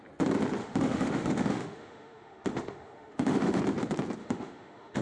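Aerial firework shells bursting: volleys of sharp bangs and dense crackling, each about a second long, with brief quieter lulls between and a single bang near the end.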